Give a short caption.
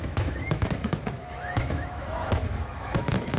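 Fireworks display with aerial shells bursting: an uneven run of sharp bangs, some two dozen in all, several coming in quick clusters.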